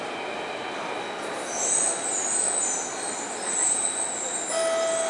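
Circle Line Alstom Metropolis C830 metro train braking to a stop in a station, heard from inside the carriage: steady running noise, a high wavering squeal from about one and a half seconds in, and a few steady tones near the end as the train comes to rest.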